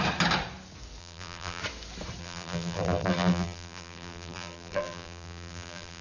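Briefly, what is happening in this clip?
A spatula scraping and scooping scrambled eggs across a hot skillet in several short bursts, over a steady low sizzle of food still frying in the pan.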